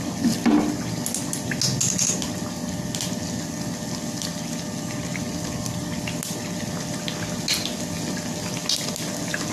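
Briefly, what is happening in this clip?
Batter-dipped raw banana slices deep-frying in hot oil in a metal kadai: a steady sizzle, broken by a few sharp clicks and pops.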